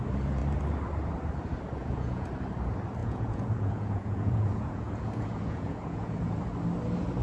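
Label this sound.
engine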